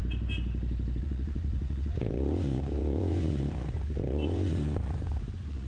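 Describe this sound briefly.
Royal Enfield Interceptor 650 parallel-twin engine idling with a steady, even pulse.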